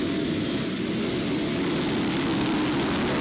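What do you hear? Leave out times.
A pack of motocross dirt bikes with their engines running together, a dense drone of many overlapping engines at high revs.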